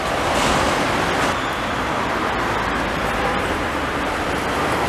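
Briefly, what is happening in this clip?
Trams running along street tracks amid city traffic: a steady rumble of wheels on the rails mixed with cars and motorbikes, with a few sharp knocks along the way.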